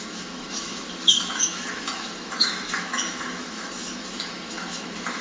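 Scattered sharp clicks of a table tennis ball, with short high squeaks of sports shoes on the hall floor, over a steady background hum.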